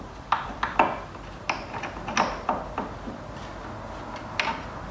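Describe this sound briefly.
Irregular small clicks and light knocks of hand work with small tools and parts at a car's inner wheel arch.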